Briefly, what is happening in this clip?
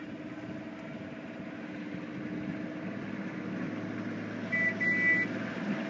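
A vehicle engine running and growing steadily louder as it approaches.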